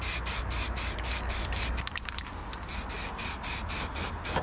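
Aerosol spray-paint can hissing as paint is sprayed onto the engine bay metal, with a short break about two seconds in.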